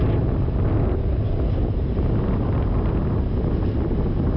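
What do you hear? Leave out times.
Heavy truck engine running steadily at a low rumble, with wind buffeting the microphone.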